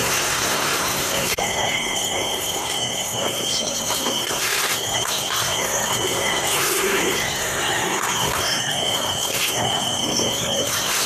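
Camera shutter clicks: a rapid burst about four and a half seconds in, single clicks after it, and another burst near the end. Under them, faintly, the soft chattering call of a mangrove blue flycatcher.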